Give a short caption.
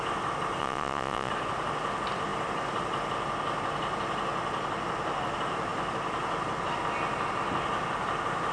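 Class 218 diesel locomotive's MTU 4000 engine idling steadily while the locomotive stands still, with voices in the background.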